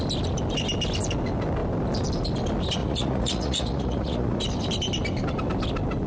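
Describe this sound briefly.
Bird chirping in many quick runs of short, high notes, heard throughout over a steady low background noise.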